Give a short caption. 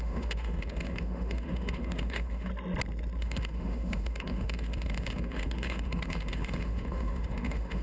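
Mountain bike riding fast over rough dirt singletrack, heard through a bike-mounted action camera: a loud, steady low rumble of wind buffeting and tyre noise, broken by frequent rattles and knocks as the bike goes over stones and ruts.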